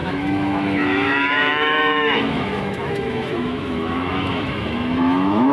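Cattle mooing, several calls overlapping. A long call comes about half a second in with a higher, rising call over it, and another call rises near the end.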